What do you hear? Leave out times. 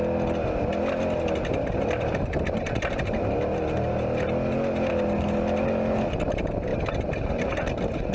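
Engine of an off-road race vehicle heard from inside the cockpit at speed, its pitch rising and falling again and again as the driver accelerates and lifts, over a constant loud din of wind, tyre and chassis noise.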